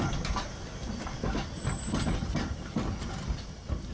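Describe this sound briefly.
1916 Hudswell Clarke saddle-tank steam locomotive moving slowly past at close range. Its wheels click and knock irregularly over rail joints and pointwork, over a hiss of steam.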